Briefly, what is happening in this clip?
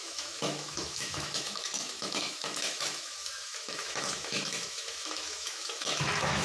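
Meat and onions sizzling in a cooking pot while a spoon stirs and scrapes against it in short strokes.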